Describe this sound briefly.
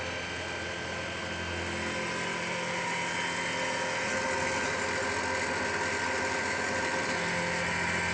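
Macpower Turn O' Mill 200 CNC turn-mill centre running a milling cycle, a driven end mill in a live-tool holder cutting a part held in the chuck, with coolant spraying. It gives a steady machine hum and hiss.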